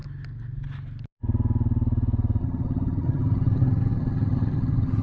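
A small vehicle engine running close by, with a fast, even pulsing. It drops out briefly a little over a second in and comes back louder.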